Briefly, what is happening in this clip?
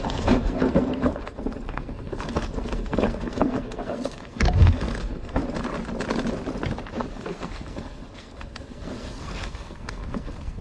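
Merida eONE-Sixty electric mountain bike riding downhill over dirt and rocky singletrack: tyres crunching over dirt and stones, with steady rattling and clicking from the bike and several hard knocks over bumps.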